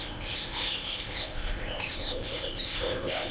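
A crowd of parakeets screeching: many harsh, short, downward-sliding calls overlapping one another several times a second without a break.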